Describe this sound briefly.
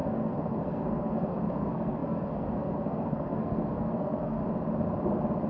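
Go-kart engine running steadily at idle, holding one even pitch with no revving.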